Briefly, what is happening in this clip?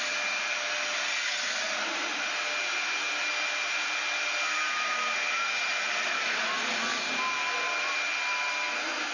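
Multi-spindle CNC wood carving machine at work: its high-speed router spindles whine steadily at a fixed pitch over the hiss of the cutters carving wooden chair legs.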